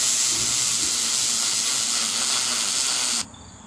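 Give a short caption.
Electric arc welding on steel braces.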